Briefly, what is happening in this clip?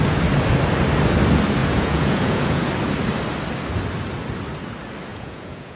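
Thunderstorm.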